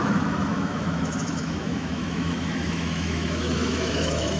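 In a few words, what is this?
vehicle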